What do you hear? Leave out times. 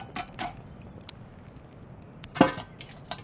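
A large knife chopping tomatoes on a wooden cutting board.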